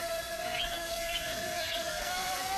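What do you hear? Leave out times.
Huajun W606-16 Volcano mini drone's propellers buzzing steadily while it hovers, the pitch wavering and beating as the motors adjust. A bird chirps in the background with short rising notes.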